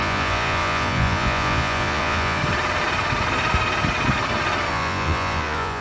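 Hydraulic power tong and rig machinery running on a drilling-rig floor: a steady mechanical whine that wavers slightly in pitch over a low rumble, with a few dull knocks.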